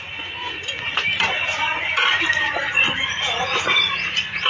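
Metal tyre levers and tools clinking and knocking against a small tractor front wheel as the tyre is worked on, in a series of separate sharp hits, the loudest a heavy knock near the end.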